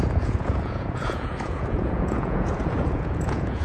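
Footsteps on loose dirt and gravel, walking downhill, over a steady low rumble.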